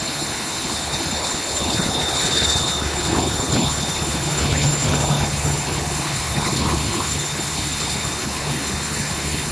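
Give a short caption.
Pressure washer running with a steady motor whine and the hiss of its spray.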